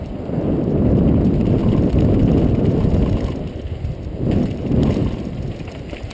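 Downhill mountain bike riding fast on a dirt and gravel trail: wind buffeting a helmet-mounted camera's microphone as a rough, rushing rumble, with tyre roar and the bike rattling over the ground, and a couple of sharper jolts about four and four and a half seconds in.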